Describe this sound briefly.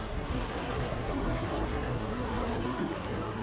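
Wind buffeting the microphone over the steady wash of sea waves breaking against coastal rocks.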